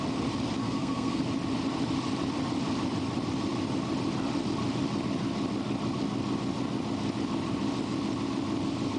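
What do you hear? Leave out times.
Steady drone of a lake cruise boat's engine, heard on board while the boat is under way, with a constant low hum that holds the same pitch throughout.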